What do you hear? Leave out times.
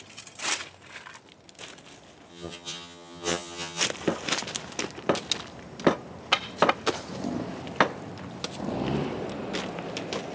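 Irregular sharp knocks and cracks from sledgehammers breaking away the sand mold around a freshly poured thermite rail weld.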